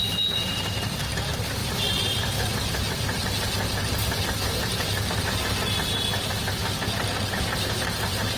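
Electric ice-shaving machine running with a steady low hum while a block of ice is shaved against its blade, a fast, even scraping rattle. A few brief high squeaks come through near the start and again about one and a half and five and a half seconds in.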